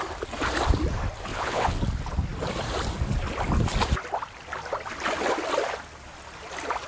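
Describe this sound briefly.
Wind buffeting the microphone over water lapping in rocky shallows.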